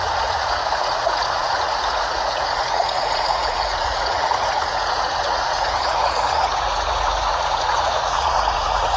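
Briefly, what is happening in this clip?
Flowing water running steadily: an even, continuous rush of a stream or cascade, with a few faint ticks.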